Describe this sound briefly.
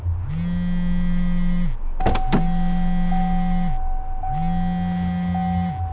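A mobile phone vibrating against a hard surface for an incoming call.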